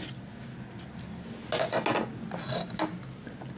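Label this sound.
ruler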